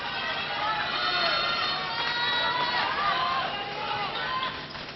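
Sounds of an indoor handball game: shoes squeaking on the court floor as players run, with players calling out.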